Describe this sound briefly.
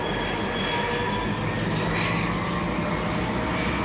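Three diesel-electric freight locomotives, an 81 class and two BL class with EMD two-stroke engines, working under load as they pull a long container train away from a standstill.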